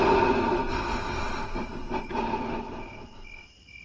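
Crickets chirping in short, even pulses. A dense rushing noise fades out underneath them over the first three seconds.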